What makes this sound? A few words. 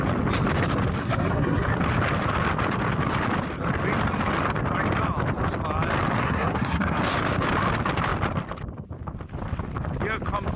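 wind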